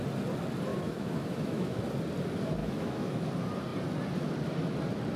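Steady background din of a busy exhibition hall, a continuous rumbling murmur with no separate events.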